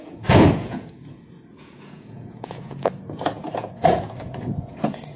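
A loud thump about half a second in, then a few small clicks and a sharp latch click about four seconds in as the car's rear hatch handle is pulled to release the latch.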